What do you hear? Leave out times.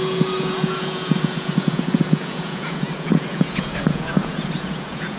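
Twin 12-blade 70 mm electric ducted fans of an RC A-10 jet whining in flight.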